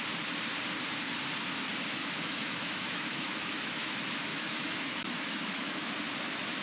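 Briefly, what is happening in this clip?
Glacial meltwater stream rushing hard over boulders.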